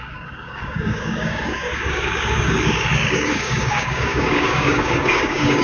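Diesel truck engines and tyre noise on the road, growing sharply louder over the first two seconds as a truck comes close, then a steady heavy rumble with a hiss above it.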